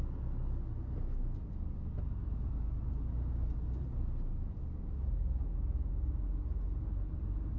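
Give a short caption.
Inside the cab of a moving Mercedes Actros lorry: a steady low rumble of the diesel engine and tyres on brick-paved road.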